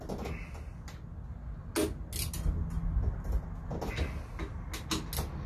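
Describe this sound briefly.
Scattered, irregular clicks and knocks of hand work on metal parts and tools, a few sharp ones standing out, over a low steady hum.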